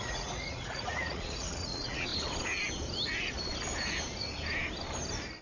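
Nature ambience: birds chirping and whistling, with a run of about four repeated calls in the middle, over a steady high insect trill and a low background rumble. It fades out near the end.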